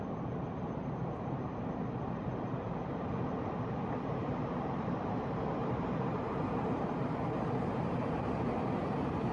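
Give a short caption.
Taiwan Railways EMU800 electric train arriving at an underground platform and braking to a stop.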